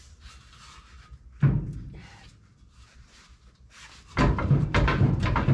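Heavy metal clunks and knocks from a seized rear brake drum on a 1986 GMC Sierra 3500 dually being forced off by hand. The drum is held back by what is probably a ridge worn inside it, catching on the brake shoes. There is one sharp knock about one and a half seconds in, then a rapid string of clunks from about three and a half seconds in.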